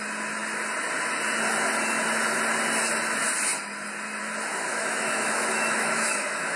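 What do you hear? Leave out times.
Breville 510XL juice fountain's electric motor and spinning cutting disc running with a loud, steady whir.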